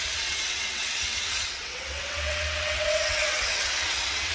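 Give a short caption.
Angle grinder working steel, a steady loud grinding hiss.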